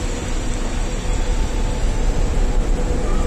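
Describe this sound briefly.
MAN city bus driving past close by.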